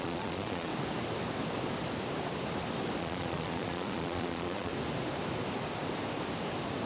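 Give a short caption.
Galboda waterfall, a roughly 30 m cascade over rock ledges, pouring steadily: a loud, even rush of falling water, with heavy spray from the strong flow.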